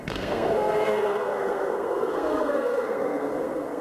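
A ball strikes hard about a third of a second in. A loud, continuous pitched sound follows, its pitch shifting and sliding downward, echoing in a large hall.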